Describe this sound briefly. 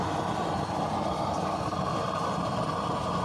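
Homemade used-oil stove burner running with jets of blue flame, giving a steady rushing noise with no breaks.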